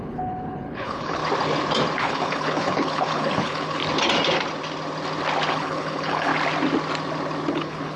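A vehicle's cabin hum for about a second, then the open-air noise of a small aluminium boat being launched off its trailer into the water. Under it runs a steady hum, with a few sharp knocks; the loudest comes about four seconds in.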